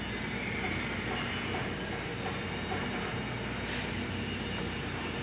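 Steady welding-shop noise: the electric hum of welding machines under a continuous hiss and crackle of arc welding, at an even level throughout.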